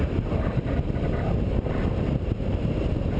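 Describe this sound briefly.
BMW E36 328i drifting.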